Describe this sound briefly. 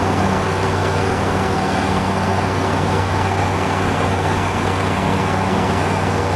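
Ultralight aircraft's engine and propeller droning steadily in flight, heard from inside the cockpit; the pitch holds level throughout.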